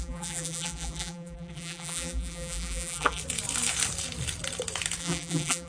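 Special-effects prosthetic makeup being peeled off the skin of the face: a faint, crackly peeling and tearing that grows a little louder after the middle.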